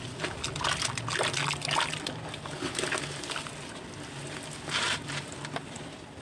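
Hands squeezing and crumbling soaked cement in a basin of water, sloshing and splashing with short wet crackles. The sound is busiest in the first couple of seconds, with another burst about five seconds in.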